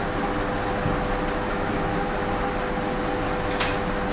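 Steady background hiss with a constant low hum, with a faint click about three and a half seconds in.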